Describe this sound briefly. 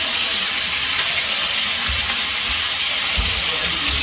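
Steady sizzling hiss of food frying in oil, with a few light clicks and knocks as a knife cuts bitter melon.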